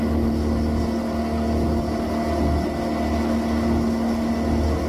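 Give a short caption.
2000 Sanger DX II ski boat's engine running at a steady, unchanging pitch while towing a slalom skier at 43.5 mph.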